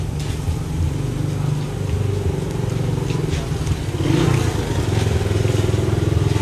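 Steady low rumble of an engine running, with one sharp click just after the start.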